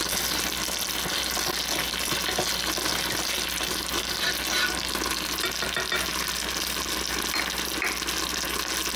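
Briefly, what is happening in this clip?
Beef in creamy mushroom sauce sizzling in a tiny stainless steel saucepan while a miniature wooden spatula stirs it, with a few sharp taps against the pan.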